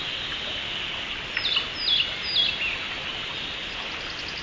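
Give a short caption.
Small forest songbirds singing over a steady background hiss.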